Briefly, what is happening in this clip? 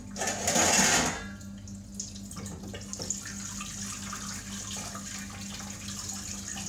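Kitchen tap running into a stainless steel sink while dishes are washed and rinsed, with clinks and clatters of metal pots, lids and utensils and a few louder bursts of water.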